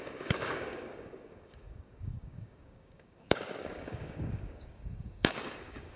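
Shotgun shots: three loud reports, one at the start, one about three and a half seconds in and one about five and a half seconds in, plus a fainter shot about half a second in, each followed by a rolling echo. A steady, high whistle sounds for about a second just before the last shot.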